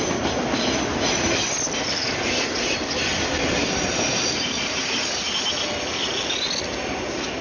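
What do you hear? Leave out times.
Freight train of autorack cars rolling past close by: a loud steady rumble of steel wheels on rail, with high-pitched wheel squeal and scattered clicks of wheels over the rail joints.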